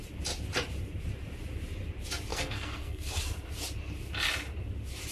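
A few scattered knocks and clicks from work at a 20-ton manual hydraulic press, spaced irregularly over a low steady hum.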